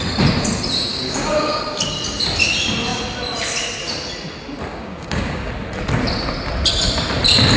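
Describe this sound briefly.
Indoor basketball play.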